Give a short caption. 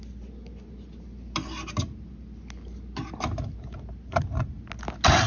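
Scattered clicks, knocks and scrapes of a dishwasher's metal lower access panel and its screws being handled as the panel comes off.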